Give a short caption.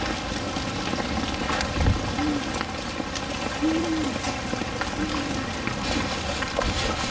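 Hailstorm: hail and rain falling steadily, a constant patter on the ground and on water with scattered sharper ticks of individual stones.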